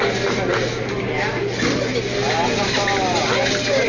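Indistinct talk among people in a hall over a steady low hum, with a single sharp knock a little under two seconds in.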